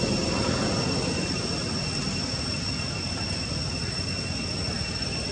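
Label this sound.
engine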